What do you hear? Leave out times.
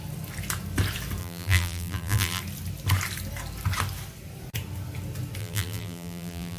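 A hand mixing raw chicken pieces with curd and spices in a stainless steel bowl: irregular wet squelches and slaps.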